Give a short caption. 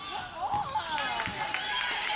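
Basketball game sounds on a hardwood gym floor: a ball dribbling and many short high sneaker squeaks as players run, with shouts from players and spectators.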